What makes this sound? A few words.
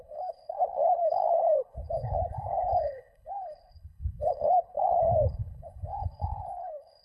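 dove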